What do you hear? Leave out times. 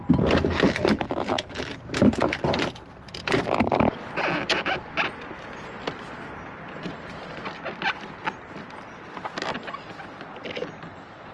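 Hands handling small parts and tools at a boat console.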